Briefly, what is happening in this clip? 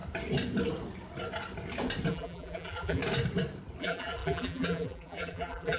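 Long metal ladle stirring and scraping inside a large aluminium cooking pot of liquid.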